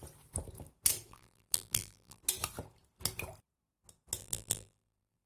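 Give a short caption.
Metal clinks and knocks from a Prestige Svachh stainless steel pressure cooker pot and its lid being handled.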